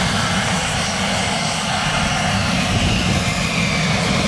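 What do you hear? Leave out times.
F-16D fighter jet's single turbofan engine running, a steady loud roar with a high whine on top.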